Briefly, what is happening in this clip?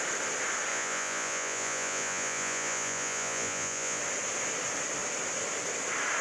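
Granite block cutter's large circular diamond saw blade cutting through a granite block under a water spray: a steady rush of water and grinding with a high, even whine.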